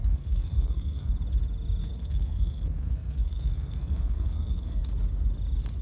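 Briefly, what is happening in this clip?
Crickets trilling in short repeated bursts over a steady high-pitched insect drone, with a low rumble underneath and a few faint clicks.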